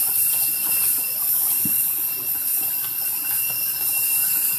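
Tap water running steadily into a bathroom sink: an even hiss with a thin, steady high tone over it.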